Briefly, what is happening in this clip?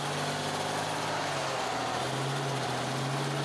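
Straight-piped Cummins NHC-250 inline-six diesel in a 1965 White Freightliner cabover, heard from inside the cab running loud under way.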